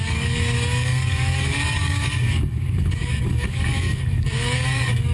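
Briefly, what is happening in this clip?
Folkrace car's engine heard from inside the cabin while racing on dirt, repeatedly revving up and dropping back as the driver accelerates and lifts, over a heavy constant rumble.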